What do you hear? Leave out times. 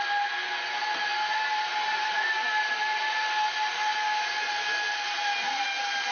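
Zip-line trolley pulley running along the steel cable as a rider travels down the line.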